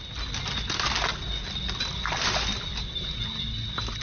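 Water sloshing and splashing as a mesh fish trap is handled in shallow swamp water, with two louder splashes about one second and two and a half seconds in.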